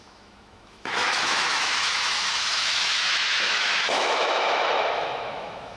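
An Eisstock (Bavarian curling stock) landing and sliding across the playing surface: a sudden start, a long grinding slide that grows louder, a sharp knock about two seconds in, then fading out as the stock slows and stops.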